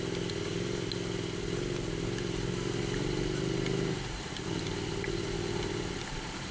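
Motorcycle engine running faintly at a steady low pitch, its note dipping briefly about four seconds in.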